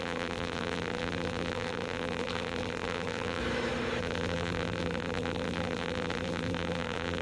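Two small electric model trains running around loops of track, giving a steady whirring hum from their motors and wheels on the rails.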